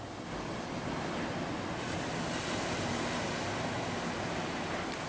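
Ocean surf washing steadily, with wind noise.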